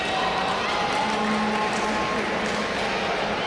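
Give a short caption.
Spectators in an indoor sports arena.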